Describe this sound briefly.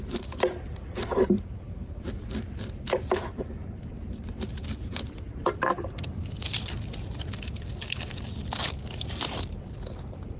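An onion being peeled and cut with a kitchen knife on a wooden cutting board: its dry, papery skin crackles and tears as it is pulled off, with scattered sharp knocks of the knife against the board.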